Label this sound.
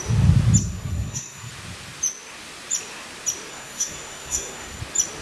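bird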